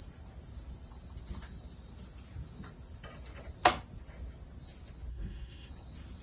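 Steady high-pitched insect chorus, with faint scattered ticks and one sharp click about three and a half seconds in.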